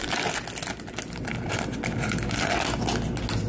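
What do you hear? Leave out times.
Foil trading-card pack being torn open by hand, its wrapper crinkling and crackling.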